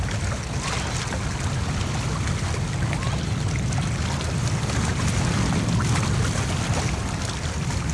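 Wind buffeting the camcorder microphone: a steady low rumble with a hiss of wind and water over it.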